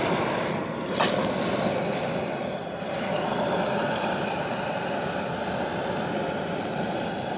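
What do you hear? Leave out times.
High-pressure propane wok burner (100,000 BTU jet burner) running turned up high, a steady rushing hiss of gas and flame.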